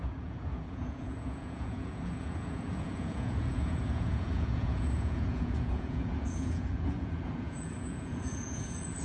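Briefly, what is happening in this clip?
Historic train hauled by an FS E.656 electric locomotive pulling into a station: a continuous low rumble of wheels on rail.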